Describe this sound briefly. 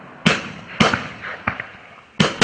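3D Pyro 'Basket Case' 500 g nine-shot firework cake firing.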